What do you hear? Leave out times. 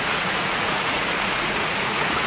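Steady rushing of a stream, an even wash of flowing water with no breaks.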